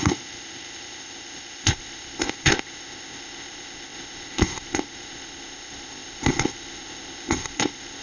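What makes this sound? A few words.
mouse click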